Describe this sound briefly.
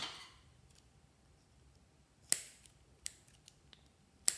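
Small plastic items handled by hand over a glass dish.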